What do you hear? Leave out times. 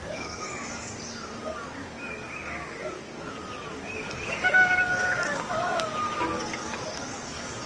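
Many birds calling and chirping in a dawn chorus, short repeated notes at several pitches.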